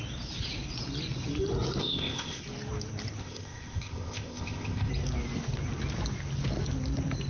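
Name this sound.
rooster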